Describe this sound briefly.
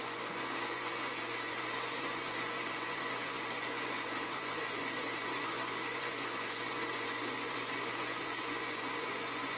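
Countertop blender motor running steadily on its lowest speed, mixing mayonnaise as oil is slowly drizzled in to emulsify.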